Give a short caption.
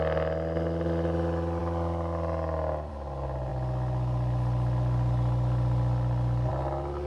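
2016 Subaru WRX turbocharged flat-four started through a FactionFab axle-back exhaust.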